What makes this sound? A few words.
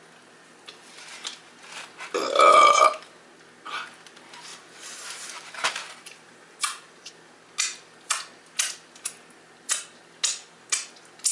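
person eating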